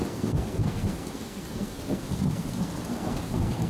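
A thunderstorm: steady rain with uneven low rumbles of thunder.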